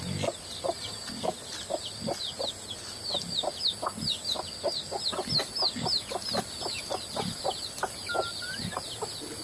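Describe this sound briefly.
Domestic chickens clucking quietly in short, irregular notes, with a steady high insect buzz behind them.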